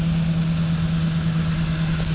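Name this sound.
grape harvester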